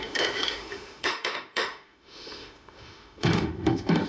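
A spoon and dishes clinking in a stainless steel kitchen sink: several sharp knocks with short ringing, the loudest near the end.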